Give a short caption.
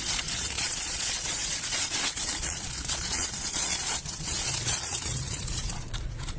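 Thin clear plastic toy bag crinkling and crackling as hands work it open and pull a plastic toy crocodile out.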